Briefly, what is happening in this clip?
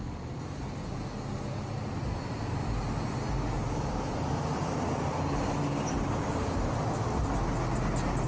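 Chevrolet Monte Carlo's V8 driving past with exhaust noise.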